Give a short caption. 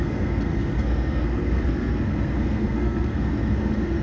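Steady cabin noise inside an Airbus A320 descending on approach: the rumble of the engines and airflow, heard from a window seat beside the wing.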